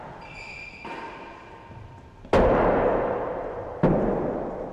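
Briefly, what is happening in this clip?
A real tennis rally: racquet strikes on the hard ball and the ball thudding off the court's walls and penthouse roof, each impact echoing through the enclosed court.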